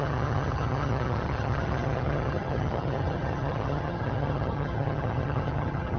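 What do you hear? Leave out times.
An engine idling: a steady low rumble that holds even throughout.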